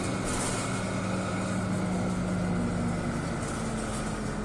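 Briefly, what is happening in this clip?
Detroit Diesel Series 50G natural-gas engine and ZF Ecomat-2 HP-592C transmission of an Orion VII CNG transit bus running under way: a steady engine drone with a high, steady whine.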